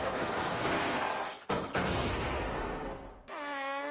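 A loud, rough noise with no clear pitch fills the first three and a half seconds, dropping out briefly partway through. Then comes a long, wavering, buzzy fart blown into a handheld megaphone, which amplifies it.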